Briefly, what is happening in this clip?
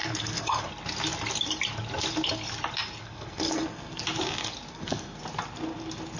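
Kitchen tap running into a stainless steel sink as small glass jars are rinsed, with many short clinks and knocks of glass against glass and the sink.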